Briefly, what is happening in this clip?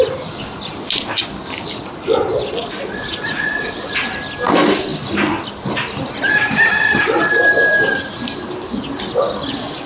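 Scattered sharp clicks and taps of metal tongs laying grilled lamb and fillings into a bread roll, with birds calling several times in the background.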